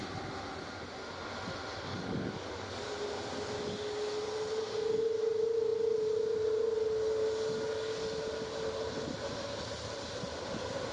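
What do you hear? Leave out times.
Airbus A330-300's jet engines running at taxi idle as the airliner taxis past.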